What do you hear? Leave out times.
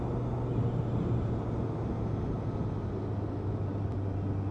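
Motorcycle engine running steadily at cruising speed over a constant rush of noise.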